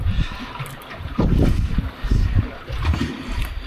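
Wind buffeting the microphone in irregular gusts, with water splashing against the hull of a small boat.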